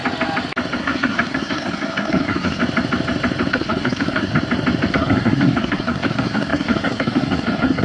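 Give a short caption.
Single-cylinder diesel engine of a two-wheel walking tractor running at idle with a fast, even beat.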